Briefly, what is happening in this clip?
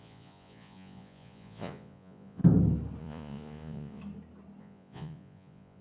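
Scattered clicks and knocks of small grooming tools being handled at the table.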